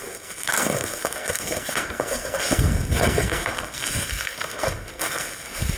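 Corrugated cardboard and bubble-wrap packaging rustling and crinkling as a pane of glass is unwrapped by hand, with a few sharp crackles and some soft handling thumps.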